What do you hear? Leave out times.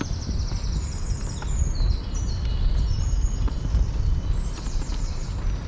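Footsteps walking along a dirt path, with songbirds chirping high-pitched phrases throughout over a steady low rumble.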